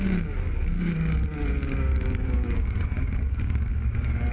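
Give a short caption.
Rotax Junior kart's 125cc two-stroke engine at racing speed, heard onboard.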